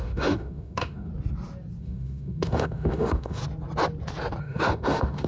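Handling noise: irregular short clicks, taps and scrapes, most of them from about two and a half to five seconds in, over a faint steady low hum.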